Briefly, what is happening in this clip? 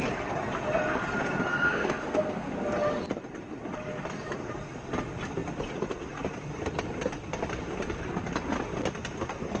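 Blackpool 'Boat' open-top tram running along jointed track, its wheels rumbling steadily with frequent clicks over the rail joints.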